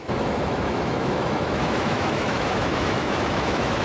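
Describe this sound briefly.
Flash-flood debris flow of mud, logs and brush churning down a creek channel.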